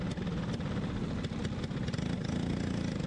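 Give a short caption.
Racing kart engine running at speed, heard from on board the kart, its pitch rising and falling as the throttle is worked.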